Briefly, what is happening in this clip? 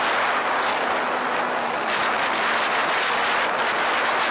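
A vehicle's engine running under a loud, steady rushing noise of travel.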